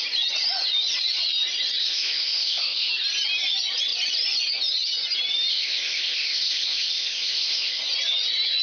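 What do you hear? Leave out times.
Oriental magpie-robin singing within a dense, unbroken chorus of many other songbirds, their overlapping whistles and trills all sounding at once.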